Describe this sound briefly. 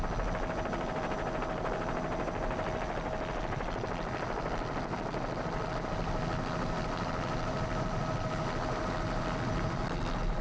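Helicopter turbine and rotor noise, heard steady and loud from aboard the helicopter, with a constant whine over a low drone.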